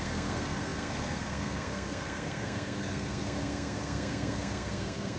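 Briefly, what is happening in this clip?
Outboard motor of a small boat running steadily on the flooded river, a low even engine hum.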